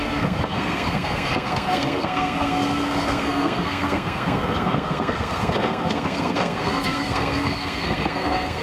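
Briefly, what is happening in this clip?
Steam-hauled train of carriages rolling past close by, behind SR Schools class 4-4-0 No. 30925. Its wheels clatter on the rails, and a low steady tone comes and goes.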